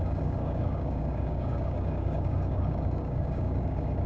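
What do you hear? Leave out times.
Detroit Diesel Series 60 engine of a 2002 MCI D4000 coach, heard from the rear seats, running steadily.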